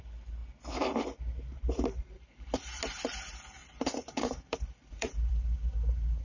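Scattered clicks, taps and short rustles over a faint low rumble, heard inside a car cabin, with two sharp clicks about two and a half and four and a half seconds in as the loudest sounds.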